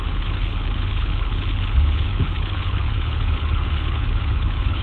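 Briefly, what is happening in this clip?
Street ambience dominated by a steady low rumble of idling traffic.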